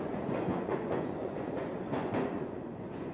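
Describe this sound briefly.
New York City subway train running along the station platform, steel wheels clattering over the rail joints.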